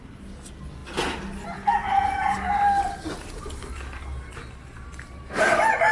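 A rooster crowing: one long crow about one and a half seconds in and another near the end, over a low steady street hum.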